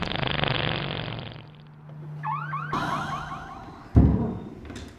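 A long, loud fart with a fast flutter, fading out over about a second and a half. About two and a half seconds in, a car alarm chirps in quick repeated rising whoops, and a sudden thump follows just after four seconds.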